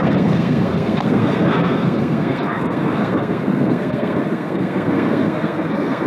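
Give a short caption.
Bell 206 JetRanger helicopter flying past at a distance, its rotor noise slowly fading as it moves away, with wind on the microphone.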